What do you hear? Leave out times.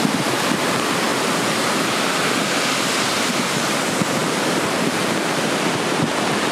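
A river in full flood: a fast, muddy torrent rushing with a steady, dense noise that never lets up.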